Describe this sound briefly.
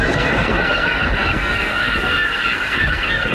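A flock of birds calling: many short, overlapping calls at once, with a low rumble underneath.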